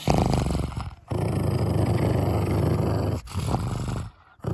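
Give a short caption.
A pug growling over a bone chew in long, low rumbles broken by short pauses.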